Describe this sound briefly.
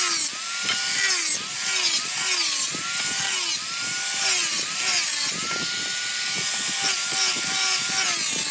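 Angle grinder with a sanding disc on a backing pad, sanding a wooden board. The motor's whine dips in pitch again and again as the disc is pressed into the wood and picks back up as the load eases, over a steady gritty hiss from the abrasive.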